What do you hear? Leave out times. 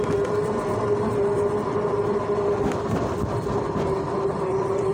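A small road vehicle carrying the recorder, running steadily along a paved road: a motor whine holding one pitch over a constant rumble and rattle of the ride.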